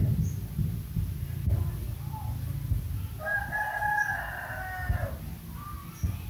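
A rooster crows once, a pitched call of about two seconds near the middle, over low rustling with a few dull thumps, the loudest just after the start.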